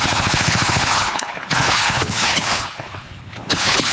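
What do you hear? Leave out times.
Close automatic gunfire in a firefight: several rapid bursts of rifle and machine-gun fire with short pauses between them.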